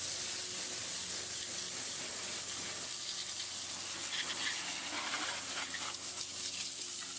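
Water spraying steadily from a garden hose nozzle onto a car engine, a continuous hiss.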